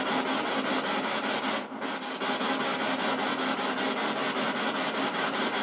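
Steady hiss with a faint low hum underneath, briefly dipping about one and a half seconds in.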